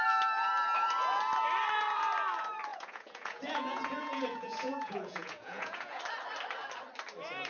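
Several overlapping voices holding long notes for about three seconds, then a man talking through a karaoke microphone over bar crowd noise and scattered clapping.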